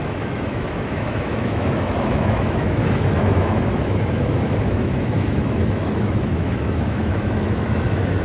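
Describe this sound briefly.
Double-stack intermodal well cars of a freight train rolling past, a steady rumble and clatter of steel wheels on the rail.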